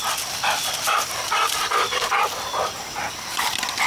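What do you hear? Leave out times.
A Labrador retriever mouthing and pushing a hard plastic Jolly Ball across grass.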